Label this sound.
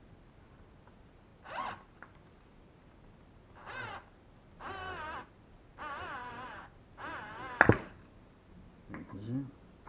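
cordless drill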